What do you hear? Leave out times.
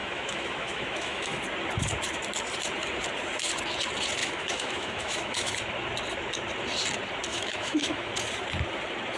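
Scattered light clicks and rustles of small things being handled, with a couple of soft thumps, over a steady hiss.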